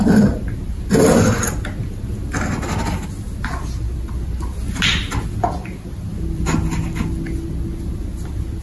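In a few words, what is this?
liquid pouring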